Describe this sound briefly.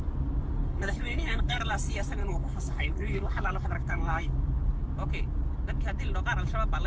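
A woman talking in bursts inside a car, over a steady low rumble of engine and road noise in the cabin.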